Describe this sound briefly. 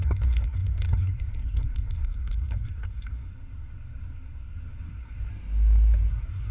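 Low rumble of a BMW Z3 on the move, heard from a camera mounted on its front end: engine, road and wind noise with frequent short rattles and knocks from the camera mount.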